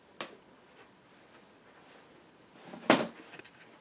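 Small cardstock door of a handmade paper windmill being handled and shut: a light click shortly after the start, then a sharper tap about three seconds in as it closes.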